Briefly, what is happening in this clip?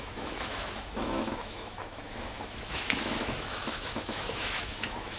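A person biting into and chewing a chocolate marshmallow teacake: the dark chocolate shell and biscuit base crack and crunch in irregular small clicks, with soft mouth noises between.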